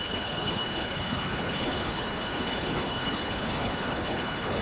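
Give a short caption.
Radio-controlled model airplane's motor and propeller heard from on board in flight: a loud, steady rush of propeller and wind noise with a high motor whine.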